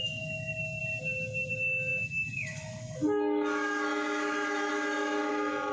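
Train air horn sounding one long, loud chord for about three seconds, starting about two and a half seconds in. Before it, a passing train rumbles on the rails with a high steady whine, under a level-crossing warning alarm that alternates between two tones about once a second.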